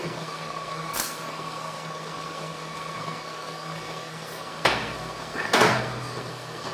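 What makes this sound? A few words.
steel tubing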